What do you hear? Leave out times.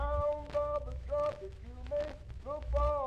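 A voice singing held notes that slide up and down between pitches, over a low hum.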